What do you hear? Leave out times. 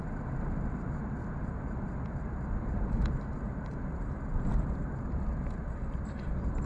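Steady road and engine noise heard from inside a moving car's cabin.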